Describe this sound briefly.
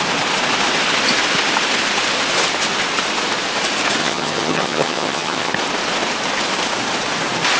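Pork belly sizzling on a flat rock over a wood fire.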